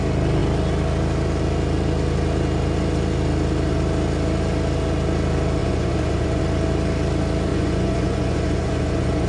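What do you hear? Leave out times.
Greens mower engine running steadily at a constant speed, its note dipping briefly a few times.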